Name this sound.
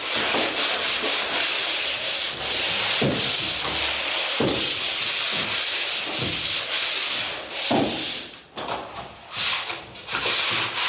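sander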